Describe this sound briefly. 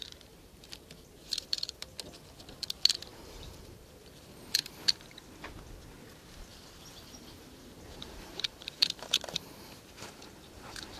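Irregular light clicks and crinkling from gloved hands working a hex key on a bicycle brake lever clamp bolt and handling small parts, in loose clusters with short pauses.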